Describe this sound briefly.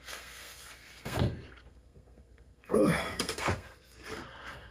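Someone eating from a large stainless-steel bowl of pasta.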